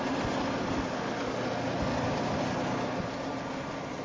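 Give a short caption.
Iowa Interstate diesel freight locomotives pass over a road grade crossing, their engines running and wheels clacking over the rails. A train horn sounds as a held chord over the rumble.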